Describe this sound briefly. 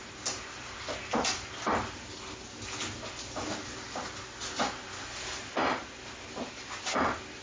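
Kitchen prep clatter: scattered knocks and clinks of utensils, dishes and containers on a countertop.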